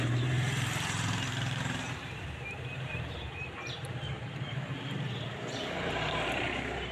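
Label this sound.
vehicle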